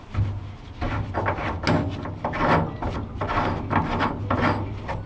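Repeated rubbing and scraping strokes as a metal heat-pump pipe is worked by hand into place at its fitting.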